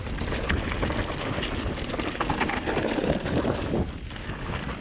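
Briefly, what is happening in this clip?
Wind buffeting an action camera's microphone as a mountain bike runs fast down a dry dirt trail, its tyres rolling over dirt and dead leaves, with frequent clatters and knocks from the bike over bumps.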